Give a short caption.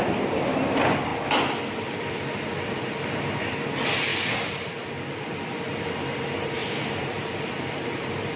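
Slide-way high frequency plastic welding machine running with a steady hum.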